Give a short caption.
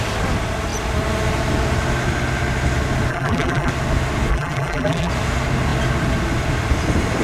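Heavy dump truck's diesel engine running.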